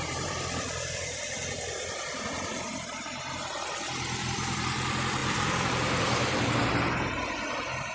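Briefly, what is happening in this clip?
Kawasaki ZX-6R's inline-four engine idling steadily.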